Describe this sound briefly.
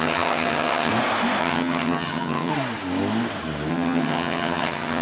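Rally car engine revving hard.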